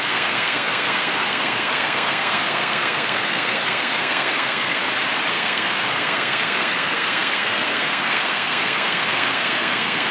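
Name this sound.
rain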